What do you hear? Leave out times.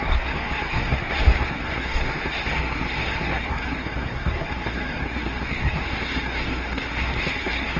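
Mountain bike moving slowly over a leaf-covered forest trail: a low rumble on the camera microphone.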